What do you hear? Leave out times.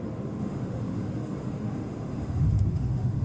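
Cabin noise of an Airbus A220 on its landing roll, its Pratt & Whitney PW1500G geared turbofans under reverse thrust.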